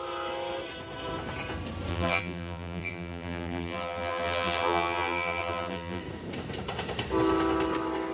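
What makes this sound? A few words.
train horn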